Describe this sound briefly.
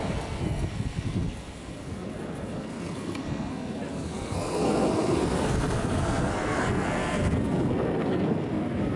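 Ocean surf washing onto the beach, with wind rumbling on the microphone.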